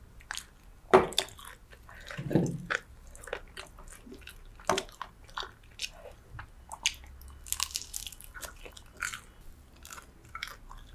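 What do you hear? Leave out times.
Close-miked chewing and biting of crispy fried chicken: wet mouth sounds and crackling crunches of the fried coating.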